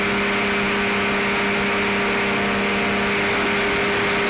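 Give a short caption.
Infinity Commander powered parachute's engine and propeller running steadily in cruise flight, a constant loud drone heard close up with a rushing hiss.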